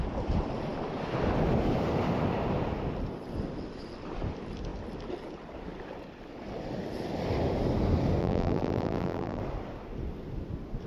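Surf breaking and washing up a beach in two surges about six seconds apart, each swelling and fading over a few seconds, with wind buffeting the microphone.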